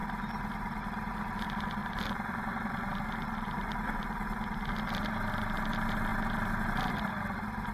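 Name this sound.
motorcycle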